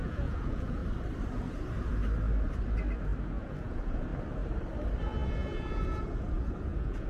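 Steady city street traffic noise with a low rumble, and a vehicle horn sounding once for about a second, about four and a half seconds in.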